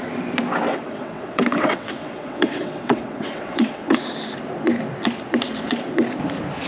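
A series of about a dozen sharp, irregularly spaced taps or clicks, with one louder, duller thump near the end.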